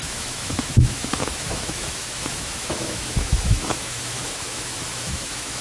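Steady hiss with a faint low hum, broken by one hard, muffled thump about half a second in and a few softer knocks around three to three and a half seconds in.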